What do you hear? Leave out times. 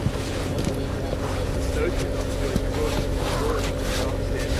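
Snow shovel scraping into and tossing snow in repeated, irregular strokes.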